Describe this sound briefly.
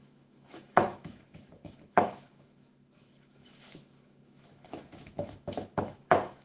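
Spatula stirring soft wholemeal brown-bread dough in a glass mixing bowl.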